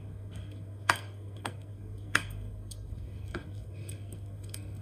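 A metal spoon stirring cubes of watermelon rind in sugar syrup in a saucepan, clicking sharply against the pan about five or six times, over a steady low hum.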